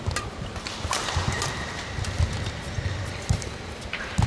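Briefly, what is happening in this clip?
Badminton rally.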